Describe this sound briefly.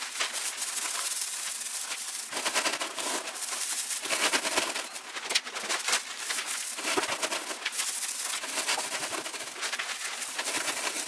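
Loose, dry, grass-like upholstery stuffing being pulled and teased apart by hands in a chair seat: a continuous crackling rustle full of small clicks.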